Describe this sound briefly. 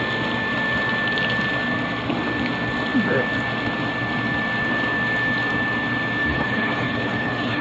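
Loose-fill cellulose insulation blowing out of an insulation blower's corrugated hose: a steady rush of air and fiber with a constant high-pitched tone running through it.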